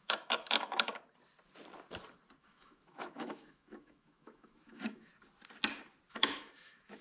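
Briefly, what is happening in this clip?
A washing-machine motor and wooden frame being handled: short bursts of wood and metal scraping and rubbing as the motor is shifted about on the frame's plank.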